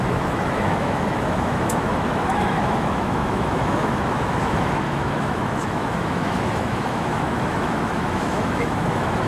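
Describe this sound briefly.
Steady roadway traffic noise from a busy city boulevard, with indistinct voices mixed in.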